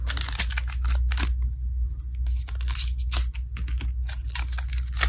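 Foil wrapper of a Prestige football card pack being torn open and crinkled: a run of short, uneven crackling rips.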